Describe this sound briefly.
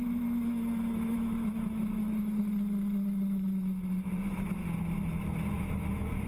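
Motorcycle engine running at road speed, heard from the rider's position.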